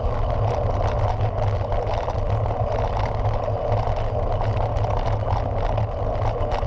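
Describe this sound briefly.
Steady riding noise from a mountain bike rolling along a dirt road: wind rushing over the handlebar-mounted camera and the tyres running on the packed dirt, an even, loud rush.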